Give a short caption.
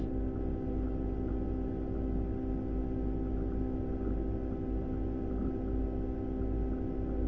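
Steady electrical hum made of several unchanging tones over a low rumble.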